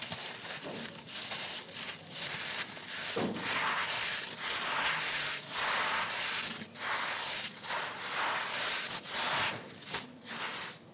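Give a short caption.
Hands crushing and raking soft black sandy blocks into loose grit.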